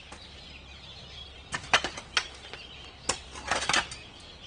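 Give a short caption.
A hoe and a steel digging bar chopping into hard, stony soil.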